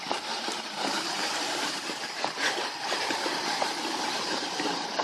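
Street traffic noise: a vehicle engine running, with scattered light clicks over it.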